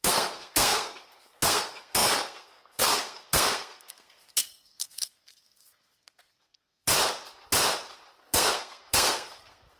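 CZ Tactical Sport pistol firing in quick pairs, about half a second between the shots of each pair: three pairs, a pause of about three and a half seconds, then three more pairs.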